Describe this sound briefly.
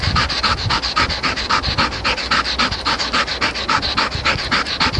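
A dog panting rapidly and evenly, open-mouthed, while trotting at heel.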